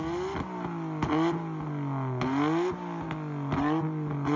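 Nissan Skyline R33 GT-R's RB26DETT twin-turbo straight-six, heard at the exhaust, being revved up and down several times, with several sharp cracks among the revs.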